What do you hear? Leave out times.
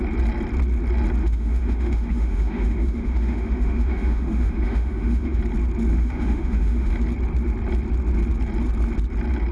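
Steady wind rumble buffeting the microphone of a bike-mounted camera on a moving road bike, with tyre and road noise underneath.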